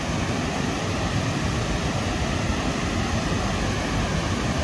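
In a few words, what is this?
fountain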